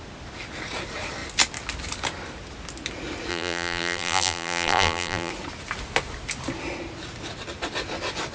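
Scattered small clicks and light rustles of paper and craft tools being handled, with one sharper click about five seconds in.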